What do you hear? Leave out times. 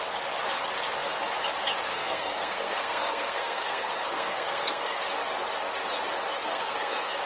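Gasoline pouring from a can through a filter funnel into a 1953 Farmall Cub's fuel tank: a faint, steady pour.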